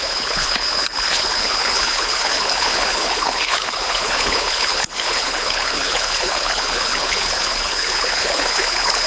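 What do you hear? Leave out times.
Fast-flowing stream water rushing and gurgling steadily; the stream is running high.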